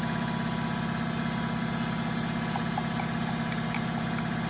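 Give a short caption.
Shop air compressor running with a steady low hum. Scattered light ticks come from a stir stick knocking against a plastic mixing cup.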